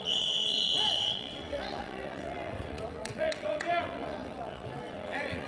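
Referee's whistle blown twice, a short blast and then a longer one of about a second, stopping the wrestling. Crowd voices carry on underneath, with a few sharp knocks in the middle.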